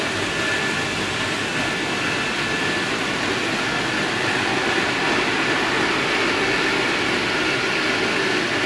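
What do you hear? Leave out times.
Red-date (jujube) washing and air-drying line running steadily: water spraying from the washer's spray bars and motor-driven centrifugal blower fans blowing air over the conveyor. It makes a continuous loud noise with a few faint steady whining tones over it.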